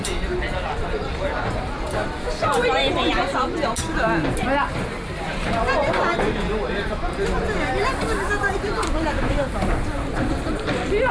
Four archway Road, Shanghai - Walking through the Street
Walking through the Street, Traffic Sound, Walking through the market, Walking inside the old neighborhoods, Binaural recording, Zoom H6+ Soundman OKM II
Huangpu, Shanghai, China